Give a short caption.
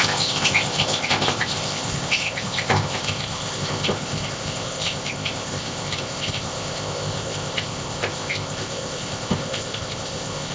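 Battered shrimp and potatoes frying in hot oil on the stove: a steady sizzle with scattered crackles and pops.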